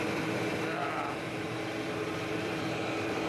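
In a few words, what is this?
fan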